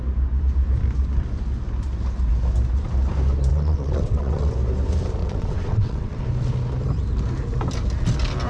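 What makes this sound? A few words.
branches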